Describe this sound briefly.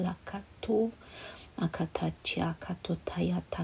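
A voice in soft, half-whispered delivery, uttering strings of made-up syllables: channelled 'light language'.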